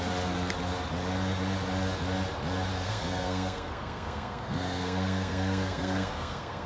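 Stihl MS 362 C chainsaw, a 59 cc two-stroke, heard at a distance revving in repeated short bursts, the pitch rising at the start of each and falling away between them, with a short lull about four seconds in.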